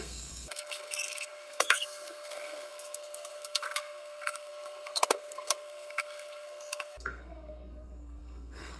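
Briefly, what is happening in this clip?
Kitchen clean-up clatter: scattered light knocks and clinks of dishes and utensils being handled.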